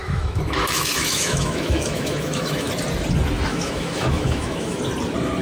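A basin mixer tap is turned on and water gushes into the sink, loudest about a second in, then keeps running steadily and more quietly. This draws hot water so the combi boiler gets a demand. A single knock comes about four seconds in.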